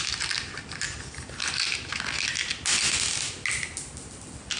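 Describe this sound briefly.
Crinkling and crackling of a thin clear plastic tub of tiny sprinkles being handled, with scattered sharp clicks.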